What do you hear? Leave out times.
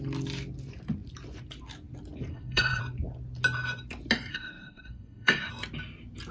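Metal forks and spoons clicking and scraping on ceramic plates, with chewing between the clicks, over a faint steady low hum.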